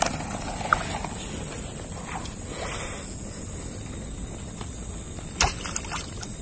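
Steady high-pitched insect chorus over faint shallow-water sloshing, with a few soft clicks and one sharp knock about five and a half seconds in as a bamboo fish spear jabs into the shallow water.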